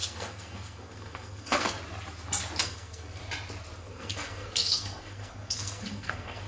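Footsteps and shuffling on a debris-strewn floor: a handful of irregular short crunches and scrapes, the loudest about one and a half, two and a half and four and a half seconds in, over a steady low hum.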